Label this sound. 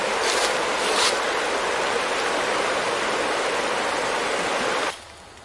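stream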